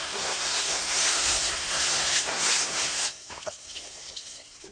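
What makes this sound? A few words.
hose nozzle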